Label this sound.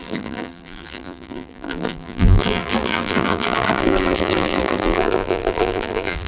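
screwdriver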